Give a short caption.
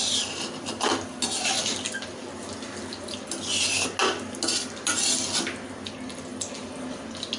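Metal slotted spoon scraping and clinking against a kadai as a thin sauce with capsicum pieces is stirred, with a few sharp knocks.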